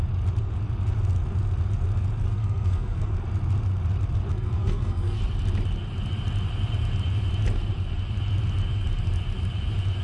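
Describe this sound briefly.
Steady low rumble of a moving bicycle ride: wind buffeting the microphone and tyres on the path.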